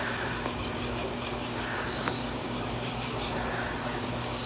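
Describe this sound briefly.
Crickets chirping continuously, a steady high trill, with a low steady hum beneath.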